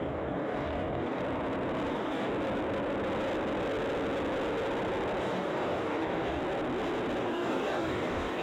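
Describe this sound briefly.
Loud, steady roar of aircraft engines, overloading the microphone, with no clear rise or fall.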